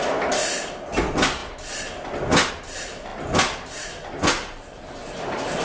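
Pattin Brothers four-cycle oilfield engine running with a fast, even clatter. In the middle the clatter thins and the engine gives a run of heavy beats about a second apart, then the steady clatter picks up again.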